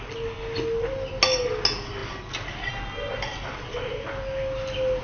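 Metal spoon clinking against a ceramic bowl of chicken soup, two sharp clinks close together about one and a half seconds in, with lighter taps of the spoon around them.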